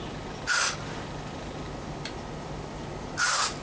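Aerosol contact cleaner sprayed through its extension tube into a dirty volume-control potentiometer, in two short hissing bursts: one just under a second in, the other about three and a half seconds in. A faint click comes between them.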